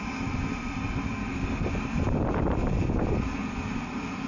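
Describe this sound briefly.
Steady mechanical drone of a running tire pyrolysis plant, its motors, fans and pumps, with a few constant tones through it and a few louder swells.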